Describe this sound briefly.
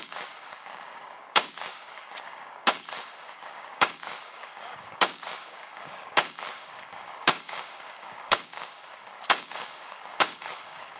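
Pistol shots with a rolling echo after each.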